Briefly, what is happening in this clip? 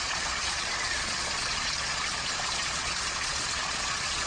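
Steady rush of running water over a low rumble.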